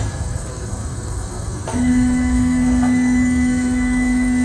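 Roland MDX-40 CNC router's Z-axis drive jogging the spindle slowly down toward the workpiece: a steady, even-pitched motor whine that starts about two seconds in, over a faint background hum.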